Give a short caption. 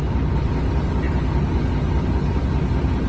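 Dump truck's diesel engine running steadily, a low even hum with no changes in pitch.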